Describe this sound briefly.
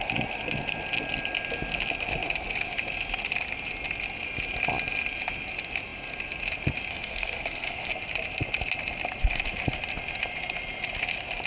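Underwater ambience picked up by a camera held below the surface: a steady watery hiss with scattered faint clicks.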